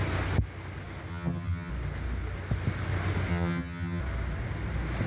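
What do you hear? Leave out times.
A car driving through deep flood water in hurricane rain: water sloshing and splashing around the tyres, with heavy wind noise on the microphone and a low engine hum underneath.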